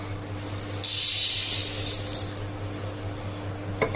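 Roasted urad dal poured from a steel pan onto a steel plate: a rush of hard grains rattling and sliding on the metal for about a second and a half, starting about a second in.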